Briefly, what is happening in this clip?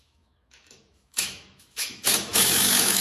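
Cordless impact driver driving a screw through an MDF cabinet hanging rail into the wall.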